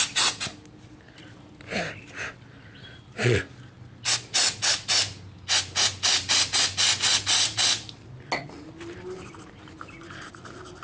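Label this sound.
aerosol spray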